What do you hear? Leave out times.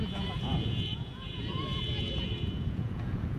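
Live sound of an outdoor field hockey match.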